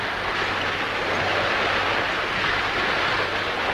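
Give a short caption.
Sea water washing around a small rowboat: a steady rushing noise with a faint low hum underneath.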